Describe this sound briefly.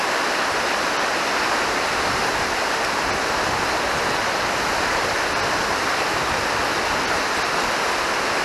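Fast mountain stream rushing over rocks in whitewater rapids, a steady, even rush of water.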